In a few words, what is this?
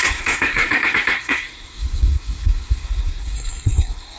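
tapping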